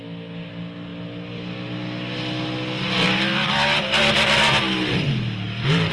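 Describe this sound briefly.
BIGFOOT #18 monster truck's engine running hard on the run-up to a long jump, growing louder.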